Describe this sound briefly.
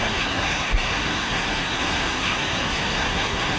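Fast tailwater rushing below a dam, a steady wash of churning water.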